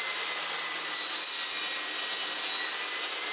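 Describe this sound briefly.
A Kobalt miter saw running through two short crosscuts in a wooden board, each starting and stopping abruptly.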